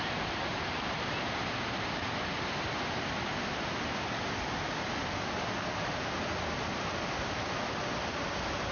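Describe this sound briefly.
Steady rush of falling water from a large park fountain.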